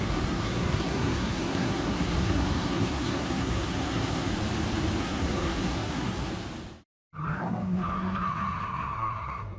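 Water rushing over a partly iced-over waterfall: a loud, steady rush that cuts off abruptly about seven seconds in. After a short gap, a different steady sound with a low hum and a higher tone lasts about two seconds, then drops away.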